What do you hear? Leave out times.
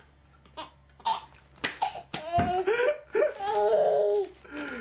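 A baby laughing hard in rapid bursts of giggles and belly laughs.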